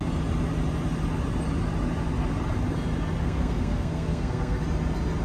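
Inside the cab of an Iveco truck cruising on a motorway: steady engine drone mixed with road and wind noise, which takes over after a brief drop about a third of half a second in.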